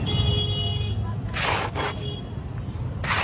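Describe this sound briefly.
A flat metal spatula scraping through hot sand in an iron kadhai as golgappa shells are stirred and roasted.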